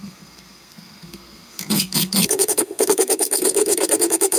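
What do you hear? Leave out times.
Hand filing: a file scraped back and forth in quick, rapid strokes.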